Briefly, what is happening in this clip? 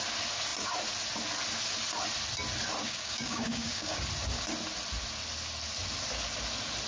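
Chicken pieces sizzling in hot oil in a steel pan as a metal spatula stirs them. The spatula scrapes the pan and clicks against it many times over the steady frying hiss.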